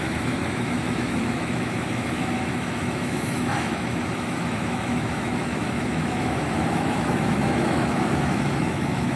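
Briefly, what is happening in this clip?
Mercedes-Benz OH 1526 coach's rear-mounted diesel engine idling steadily.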